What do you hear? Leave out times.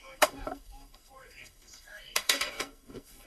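Hard lidded Panini Immaculate card box being opened and handled.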